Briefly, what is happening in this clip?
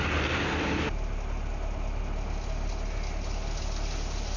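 Crushed stone pouring out of a tipper truck's raised bed.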